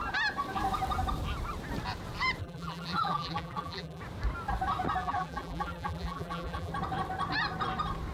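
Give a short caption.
A chorus of many geese calling at once, overlapping honks and yelps.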